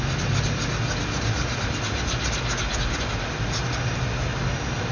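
A pen stylus rubbing back and forth on a tablet surface in many quick scratchy strokes, erasing handwritten work, over a steady low hum.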